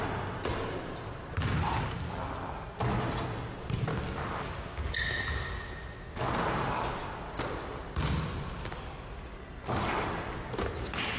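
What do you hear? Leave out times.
A basketball being dribbled and bounced on a hardwood gym court.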